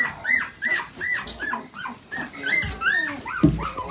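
Young puppy whimpering in a steady run of short rising-and-falling cries, about three a second. A dull bump sounds near the end.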